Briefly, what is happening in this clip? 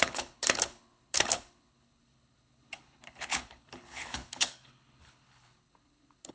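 1908 Hammond No. 2 typewriter being typed on, each key stroke a sharp clack of its hammer striking the type shuttle from behind.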